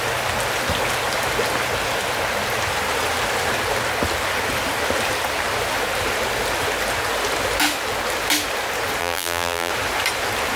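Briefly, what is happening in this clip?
Steady rushing of a flowing stream.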